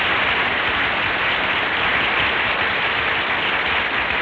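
Studio audience applauding steadily, heard through a dull, band-limited old radio transcription.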